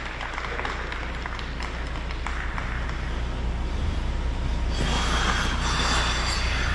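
Scattered applause from a small arena crowd over a steady low hum. A louder stretch of hiss comes in about four and a half seconds in.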